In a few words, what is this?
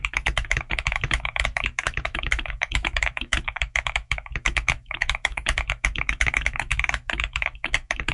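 mechanical keyboard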